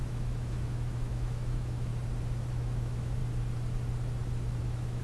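A steady low hum with a constant hiss of background noise, unchanging throughout, and no other sound.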